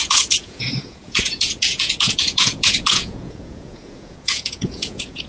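Computer keyboard typing, faint, in short runs of keystrokes: a few at the start, about a dozen quick ones between one and three seconds in, and a short run near the end.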